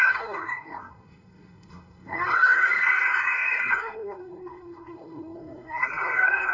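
Domestic cat giving drawn-out, complaining yowls: one trailing off in the first second, a long one from about two seconds in that slides down in pitch, and another starting near the end. The cat is protesting at a hand reaching to pet it.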